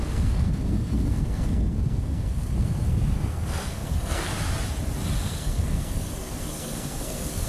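Harz narrow-gauge 2-10-2T steam tank locomotive 99 7247-2 rolling slowly into the station, a continuous low rumble with steam hissing, and two sharp hisses of steam about four seconds in.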